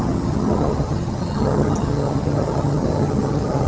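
Airbus A320 jet airliner on landing approach passing overhead: a steady low rumble of its engines.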